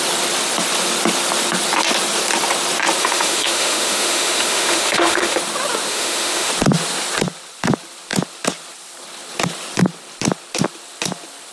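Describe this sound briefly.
Small wooden box parts being fitted together by hand: scattered light wooden clicks and knocks over a steady workshop hum.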